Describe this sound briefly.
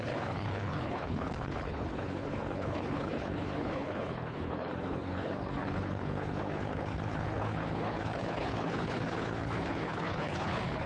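Motorcycle engine running while riding, its pitch dipping and climbing again several times as the throttle eases and opens, with wind rushing over the microphone.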